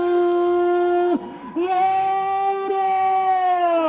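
A male ring announcer's voice calling out a fighter's name in two long held tones: the first held steady for over a second, then after a short break a second, slightly higher one held for about two seconds and dropping away at the end.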